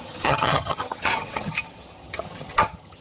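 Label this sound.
hoe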